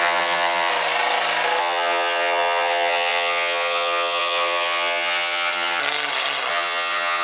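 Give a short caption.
Dodge Ram pickup's Cummins common-rail turbo diesel at full throttle, pulling a weight sled.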